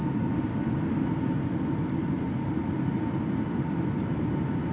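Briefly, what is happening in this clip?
Steady cabin noise of a jet airliner in flight, heard from a window seat over the wing: a dense low rumble of engines and rushing air with a faint steady whine, during the climb after takeoff.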